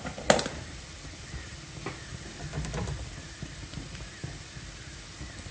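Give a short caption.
Onion, celery and garlic sizzling in olive oil in a pan, with stirring.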